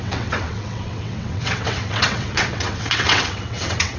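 Books and small objects being handled and set on a shelf: faint scattered taps, knocks and rustles, a few more in the second half, over a low steady hum.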